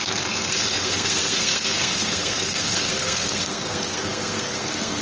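Sliced onions sizzling in hot mustard oil in a cast-iron kadai: a steady frying hiss that starts as they go in and eases slightly after a few seconds.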